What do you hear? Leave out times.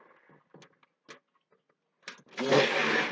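Immersion (stick) blender mixing cold-process soap batter in a stainless steel pot.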